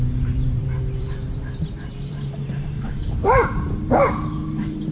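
A dog barking twice in quick succession, over a steady low hum.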